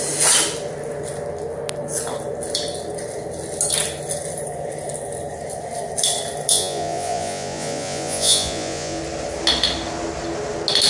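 Scissors snipping into a slime-filled balloon, then slime being squished and pressed into polystyrene foam beads in a plastic bowl. Short crackly squelches come every second or so, the loudest snip just under half a second in, over a faint steady hum.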